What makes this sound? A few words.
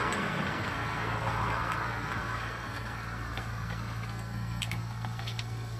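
drill chuck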